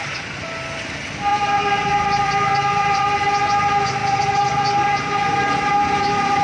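Train horn sounding one long, steady, unbroken note that comes in about a second in and is held throughout, from a train approaching out of sight down the line.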